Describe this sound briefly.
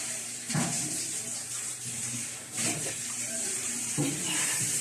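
Utensil knocking against a stainless steel cooking pot of mung bean soup over a steady hiss.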